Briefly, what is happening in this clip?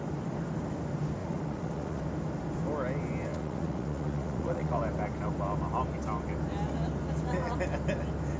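Steady low drone of an airliner cabin in flight, unchanging throughout.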